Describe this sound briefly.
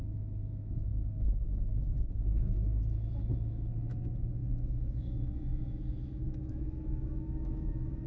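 Car interior noise while driving on wet roads: a steady low rumble of engine and tyres.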